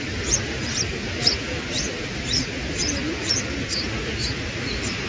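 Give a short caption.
Red-whiskered bulbul nestlings begging.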